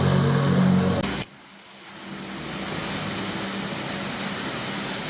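A low hum with a steady pitch cuts off abruptly about a second in. Then comes the steady rush of water pouring down a stepped cascade fountain.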